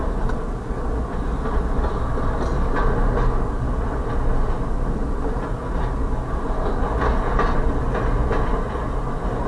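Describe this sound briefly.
Double-stack intermodal freight cars rolling steadily past: a continuous low rumble of steel wheels on rail with irregular clicks and clunks as the wheels cross rail joints, heard from inside a car.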